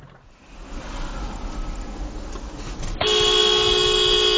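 Low rumble of a car driving, then a car horn sounding in one long, steady blast for about a second and a half near the end, as another car slides across the road in front.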